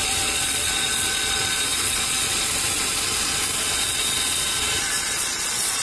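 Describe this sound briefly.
CRT mechanical cutting machine running with a steady rushing hiss.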